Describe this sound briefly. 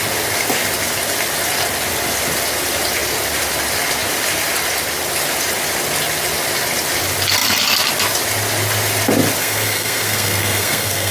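Milk simmering and boiling in a stainless steel saucepan on an electric hot plate: a steady hiss, with a few sharp clinks of a spoon against the pot.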